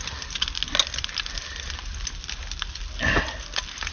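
Small wood fire crackling in a OneTigris box stove, with an egg frying in the pan on top: scattered light crackles and ticks. A brief louder sound comes a little over three seconds in.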